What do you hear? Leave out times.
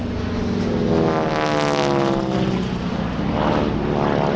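A four-engine piston bomber, a B-17 Flying Fortress, passing low overhead.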